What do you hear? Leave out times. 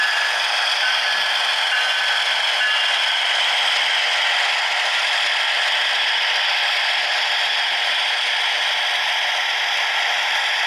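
Sound-decoder-equipped Bachmann HO model diesel locomotives running, with diesel engine sound from their small onboard speakers. The multi-note horn blows a short blast.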